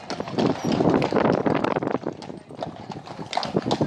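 Many horses' hooves clip-clopping on a tarmac road, irregular overlapping hoofbeats of a large group of horses walking past.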